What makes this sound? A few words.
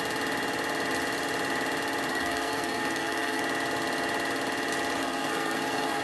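film projector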